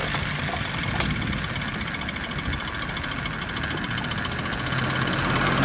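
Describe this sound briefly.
Miniature live-steam traction engine (1-inch-scale Minnie) running fast under load, a very rapid steady beat of exhaust and mechanism with steam hiss as it hauls a heavy air compressor on a trolley.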